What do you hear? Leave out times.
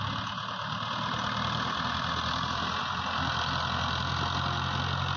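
New Holland tractor's diesel engine running under load as it pushes sand with its front blade. It grows louder as it draws near, and its note steps up and down a few times.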